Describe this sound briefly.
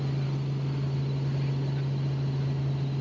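Helicopter in flight: a steady drone of rotor and engine.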